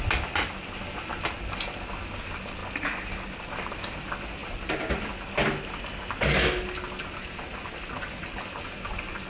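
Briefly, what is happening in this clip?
Chicken ball curry boiling in a metal pot, its thick bubbles popping irregularly.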